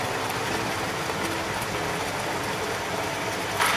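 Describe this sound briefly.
Garlic-and-onion sauce simmering and sizzling in a frying pan around pork loin slices.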